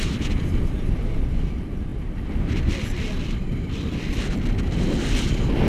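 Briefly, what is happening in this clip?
Wind buffeting the action camera's microphone in tandem paraglider flight.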